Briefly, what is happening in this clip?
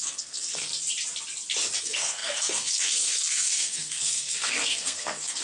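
Water poured from a plastic mug splashing over a wet dog's coat and onto the floor during a bath, in uneven surges, with hands rubbing the soaked fur.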